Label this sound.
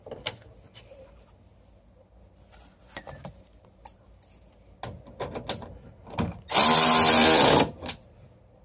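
power drill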